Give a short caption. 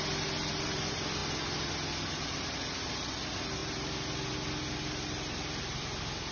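Richpeace L1500 multi-needle quilting machine running at speed, a steady mechanical hum and whir among other running factory machines.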